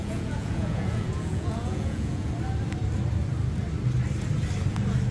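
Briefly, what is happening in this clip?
Outdoor street ambience: a steady low rumble of road traffic, with indistinct voices of people talking in the background.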